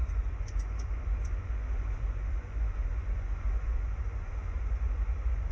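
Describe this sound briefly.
Steady, loud rumble of airflow and engines inside a Boeing 737 flight deck on final approach.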